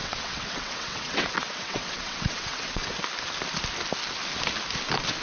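Steady hiss of rain, with scattered sharp ticks and taps through it.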